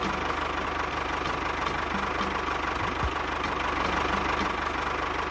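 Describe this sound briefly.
Tractor engine running steadily at idle with an even knocking beat.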